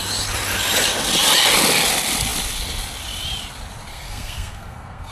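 Team Magic E5HX electric RC truck driving over rough ground, its motor whining up and down briefly a couple of times over a steady rush of noise.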